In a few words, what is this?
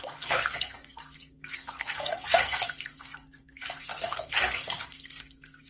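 water splash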